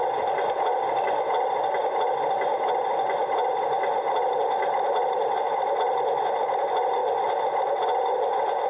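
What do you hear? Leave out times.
LGB garden-scale model Mallet locomotive running, heard from on board.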